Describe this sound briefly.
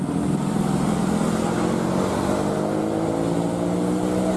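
Airbus A320 airliner's jet engines running, a steady loud whine with tones that slide up and down, as the jet moves slowly on the wet runway.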